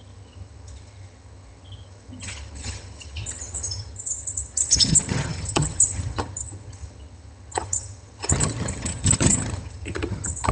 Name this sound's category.
Soundscapes > Nature